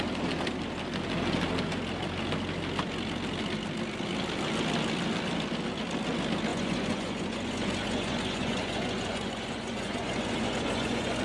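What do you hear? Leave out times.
Tucker Sno-Cat tracked snow vehicle driving on a gravel road, its engine running steadily while its steel tracks clatter over the ground.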